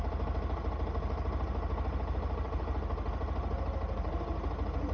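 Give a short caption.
Motorcycle engine idling steadily, heard close up.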